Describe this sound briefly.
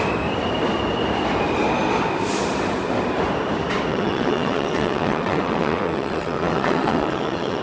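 New York City subway train running on the rails.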